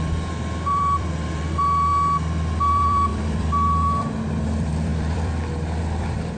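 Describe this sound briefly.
Bobcat S770 skid-steer loader's diesel engine running steadily while it works.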